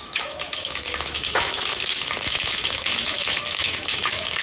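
Mustard seeds and urad dal frying in hot oil, a steady sizzle with many small crackles and pops as the seeds temper.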